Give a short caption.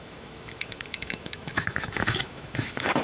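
Irregular clicks, ticks and rustles of the camera being handled and moved in close.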